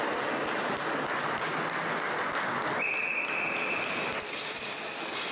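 Ice hockey rink game noise: sticks and puck clacking and skates on the ice over arena crowd hubbub, then a referee's whistle blows one steady note about two and a half seconds in, lasting about a second and a half, followed by a high hiss.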